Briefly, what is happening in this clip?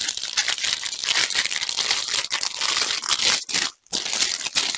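Thin clear plastic packaging crinkling steadily as it is handled and unwrapped from a bundle of small bags of diamond-painting drills.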